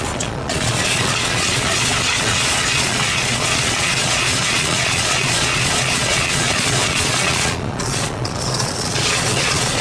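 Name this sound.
kitchen utensils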